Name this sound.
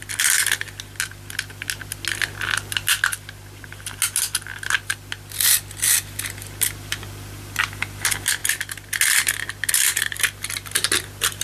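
clockwork motor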